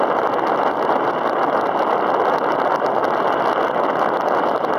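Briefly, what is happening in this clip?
Steady, unbroken rushing noise of wind and choppy sea water around a kayak on open water.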